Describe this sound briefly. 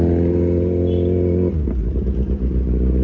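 Kawasaki Ninja Z900's inline-four engine, fitted with an SC Project full exhaust, heard from the rider's seat, running at a steady throttle.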